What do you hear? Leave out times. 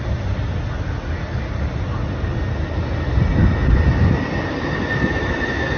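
ETR 524 (Stadler FLIRT) electric multiple unit rolling slowly past.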